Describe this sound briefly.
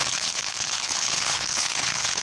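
Ground fountain firework spraying sparks: a continuous dense crackling and hissing.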